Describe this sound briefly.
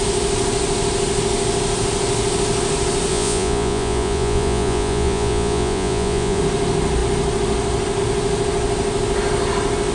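Steady mechanical hum at one constant pitch, with a few faint ticks.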